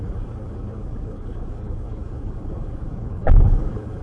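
A car door slammed shut near the end, a single thump heard from inside the car's cabin, over the low steady hum of the stationary car.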